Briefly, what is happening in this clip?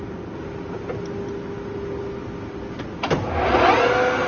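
Colchester Triumph 2000 geared-head centre lathe spindle started.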